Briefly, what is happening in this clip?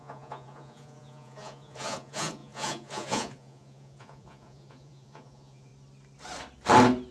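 Makita cordless drill driving a small screw through a metal bracket into a plastic downpipe.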